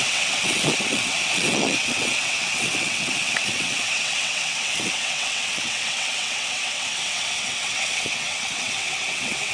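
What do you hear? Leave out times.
Mini tractor engine running steadily while its mounted boom sprayer hisses out spray, easing slightly as the tractor moves away.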